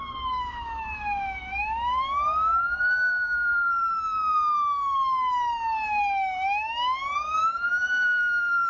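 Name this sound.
siren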